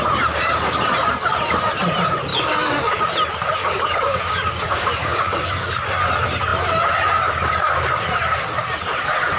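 A large flock of Golden Misri hens clucking and calling all at once, a loud, continuous din of many overlapping short calls.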